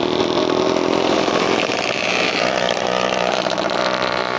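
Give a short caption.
Small two-stroke moped engines buzzing as several mopeds ride past one after another.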